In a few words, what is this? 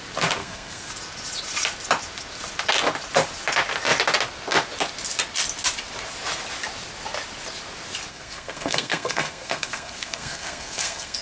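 cat claws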